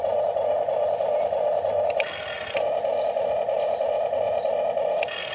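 Toy RC excavator's small electric motors and plastic gearboxes whining steadily as it works its arm and tracks. The tone switches briefly to a higher whine about two seconds in and again near the end.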